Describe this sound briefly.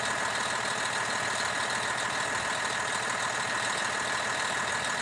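2006 Detroit Diesel Series 60 12.7-litre inline-six turbodiesel idling steadily, heard up close with the hood open.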